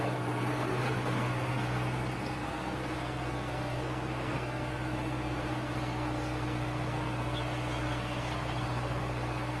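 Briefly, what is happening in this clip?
Hyundai mini crawler excavator's diesel engine running steadily as it digs and loads, its note dipping briefly now and then.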